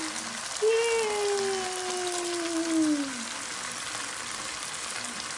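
Meat and peppers sizzling in a wok, a steady hiss with many small pops. About a second in, a person's voice holds one long note that slowly falls, lasting about two and a half seconds.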